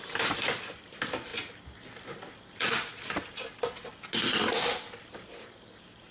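Pencil and plastic set square being worked on drawing paper: a few sharp taps and short scratchy strokes, the loudest about two and a half seconds in and again about four seconds in.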